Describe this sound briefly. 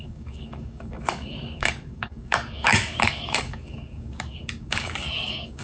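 Foil and plastic wrapping of a Kinder Joy toy capsule being peeled and handled: scattered small clicks and crinkles.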